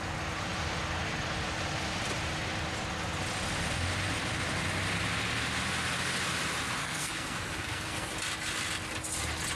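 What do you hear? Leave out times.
Heavy diesel truck engine running steadily.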